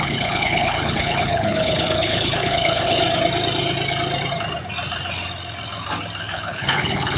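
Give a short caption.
John Deere 5310 tractor's three-cylinder diesel engine running under load as its front dozer blade pushes soil and gravel.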